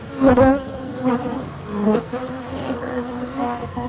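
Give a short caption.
Honeybees buzzing on an open brood frame: a steady hum.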